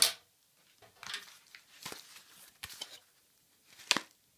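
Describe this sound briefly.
A padded paper mailer being picked up and handled, its paper rustling and crinkling in a few short bursts.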